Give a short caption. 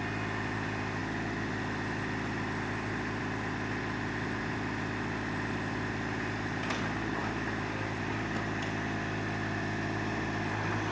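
Small crawler excavator's diesel engine running steadily as the machine digs soil, with a couple of faint knocks.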